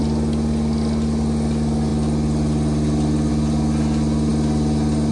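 Milking machine's vacuum pump running steadily, an unchanging mechanical drone.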